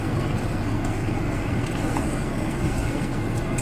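Steady low rumble inside a car cabin with the engine running, with a few faint clicks.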